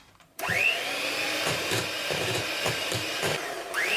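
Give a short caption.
A few knocks.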